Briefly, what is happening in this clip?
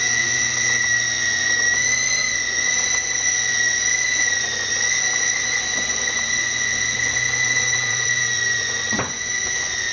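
Blade CX3 coaxial micro RC helicopter in flight: its electric motors give a steady high whine over the low hum of the twin rotors.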